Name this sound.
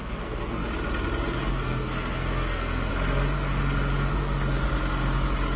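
van engine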